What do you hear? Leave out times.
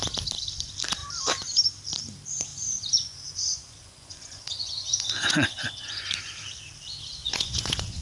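Outdoor ambience: faint bird chirps and scattered light clicks.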